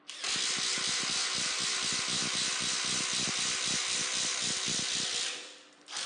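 Makita XTD15 18V brushless sub-compact impact driver boring into a wooden board with a spade bit, its hammer mechanism impacting rapidly under load over the motor's whir. It runs steadily for about five seconds, winds down, then starts again briefly near the end.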